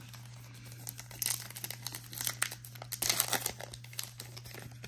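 Foil wrapper of a 2021-22 Donruss basketball card pack crinkling in the hands as it is worked open, with irregular crackles that grow busier about one and a half seconds in.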